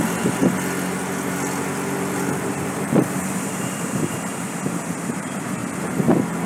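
Vehicle engine running steadily, with road and traffic noise, heard from inside the moving vehicle. A few brief knocks break through.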